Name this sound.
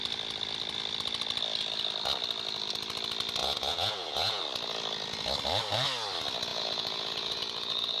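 chainsaw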